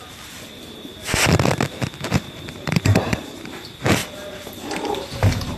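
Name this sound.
cat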